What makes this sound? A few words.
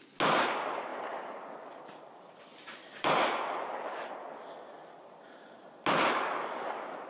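gunshot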